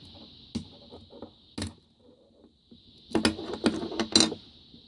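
Handling clicks from a cheap plastic soldering iron handle during disassembly: a few sharp clicks, then a louder cluster of clattering knocks about three and a half seconds in as the two handle halves are pulled apart.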